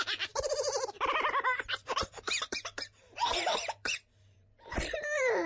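Loud, hearty human laughter in several bursts, ending in a long falling laugh; the sound cuts off abruptly near the end.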